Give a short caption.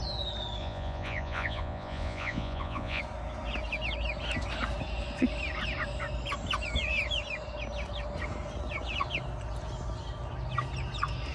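Chickens softly clucking and chirping as they peck at and squabble over cranberries, with many short calls scattered throughout over a faint steady hum.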